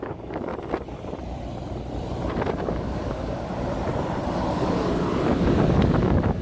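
Wind buffeting the microphone over the steady low rumble of a car ferry underway at sea, with the gusts swelling somewhat toward the end.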